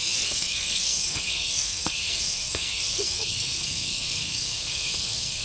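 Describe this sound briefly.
A chorus of cicadas.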